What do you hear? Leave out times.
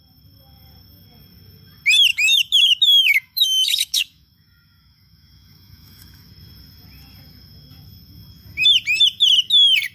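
Oriental magpie-robin (kacer) singing.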